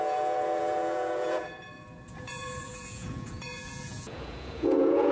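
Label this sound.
steam whistle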